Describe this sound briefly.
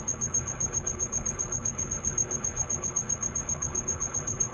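Milling machine cutter cutting a valve relief into an aluminium piston: a steady high-pitched squeal with a fast, even pulsing from the rotating cut.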